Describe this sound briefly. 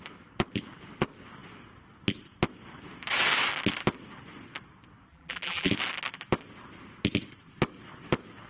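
Black Cat 'Jorge' 25-shot firework cake firing.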